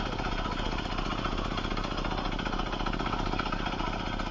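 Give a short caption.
Horizontal hydraulic-and-pneumatic quarry drilling machine drilling into rock, its pneumatic drill hammering steadily and unbroken.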